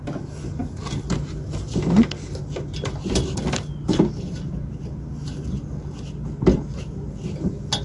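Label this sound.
eye screw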